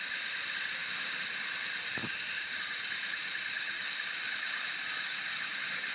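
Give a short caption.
Gin pole trucks' winches and engines running steadily under load as they pull a drilling-rig drawworks up a ramp: a constant high-pitched whine with hiss and a few faint knocks.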